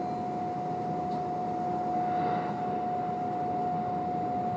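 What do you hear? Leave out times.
Kintetsu 9200 series electric train with field chopper control running between stations, heard from inside the car.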